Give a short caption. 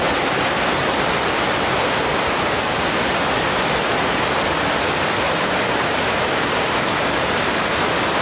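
Steady rush of water cascading down the walls of the 9/11 Memorial reflecting pool and into its square central void.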